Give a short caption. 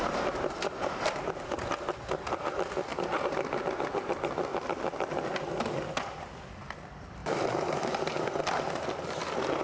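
Skateboard wheels rolling over pavement and tiles, with sharp clacks from the board every so often.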